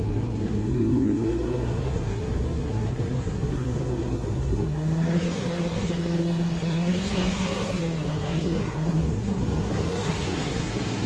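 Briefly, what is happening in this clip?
Small electric RC aircraft in flight: brushless motor and propeller whine whose pitch steps up and down with the throttle, over rushing air noise on the onboard camera.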